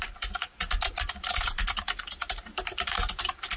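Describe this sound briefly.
Keychron K3 low-profile keyboard with Keychron optical blue (clicky) switches being typed on.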